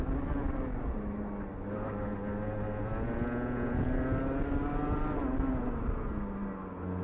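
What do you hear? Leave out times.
Rotax Mini Max 125cc two-stroke single-cylinder kart engine, heard from on board, revving up as the kart accelerates out of corners and dropping as it lifts and brakes, over and over.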